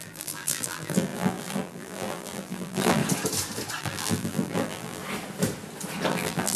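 Pug puppy at rough play: short, low vocal sounds amid scuffling and clicks as it tussles with a soft toy and scampers on a laminate floor.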